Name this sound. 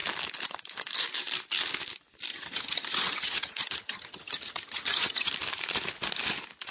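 plastic bag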